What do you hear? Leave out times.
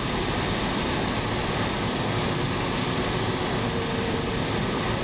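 Steady, even roar of a running 3D snack pellet extrusion line, the extruders, forming machines and conveyors all working at once.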